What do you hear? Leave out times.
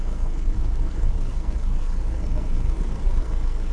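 Fishing boat's outboard motor running steadily at trolling speed, a low, even hum.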